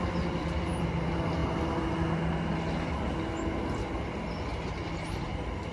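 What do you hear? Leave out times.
Greater Anglia Class 720 Aventra electric multiple unit running past close by: a steady rumble of wheels on rail, with a few low humming tones held over it.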